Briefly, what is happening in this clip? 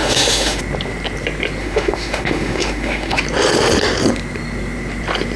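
Close-miked eating sounds: biting and chewing on South Indian food.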